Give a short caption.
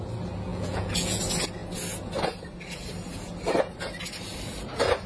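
Aerosol spray paint can hissing in a series of short bursts.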